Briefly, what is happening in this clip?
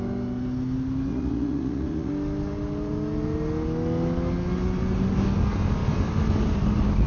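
Yamaha Fazer 1000's inline-four engine accelerating, its pitch rising.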